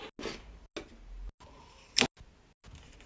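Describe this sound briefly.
Apple product boxes being unwrapped by hand: packaging tearing and crinkling, with sharp taps and knocks of boxes and devices handled on a table.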